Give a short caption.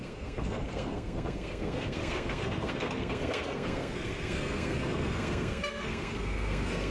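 Long-distance coach driving off a ferry, its engine running as the wheels clatter over the steel ramp plates in a string of clanks.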